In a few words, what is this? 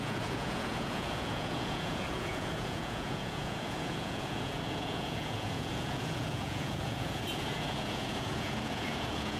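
jet airliner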